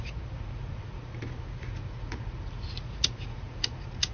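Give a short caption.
Sharp clicks from plastic Snap Circuits parts under hands working the board.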